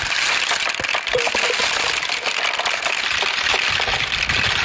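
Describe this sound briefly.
Water running steadily down the clear plastic chutes of a toy water marble run and splashing into its basin, mixed with the steady whir of the toy's small electric pump. Glass marbles roll along in the water stream.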